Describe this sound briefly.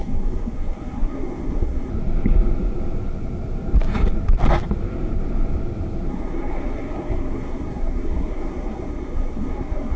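An eFoil board under way at low speed: water rumbling and sloshing around the board, with a steady whine from its electric motor and a few sharp knocks.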